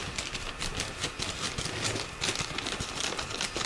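Scissors snipping along the top of a plastic poly mailer bag, with faint crinkling of the plastic; a few short, quiet snips and crackles.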